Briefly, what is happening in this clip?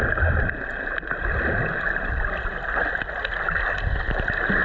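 Muffled underwater sound from a camera held below the surface while snorkelling: water gurgling around the housing, with a steady hum of boat motors carried through the water.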